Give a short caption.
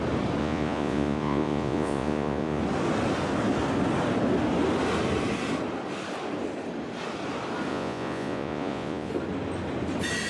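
A loaded freight train of covered grain hoppers rolling past at speed, a steady dense rumble of steel wheels on rail.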